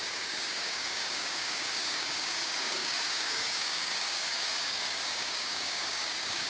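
Wet concrete sliding down a ready-mix truck's discharge chute and spilling onto the slab: a steady, even rushing hiss that cuts in and out abruptly.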